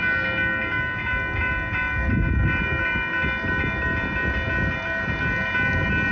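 Railroad crossing warning bell ringing steadily over a low rumble, with a brief low thump about two seconds in.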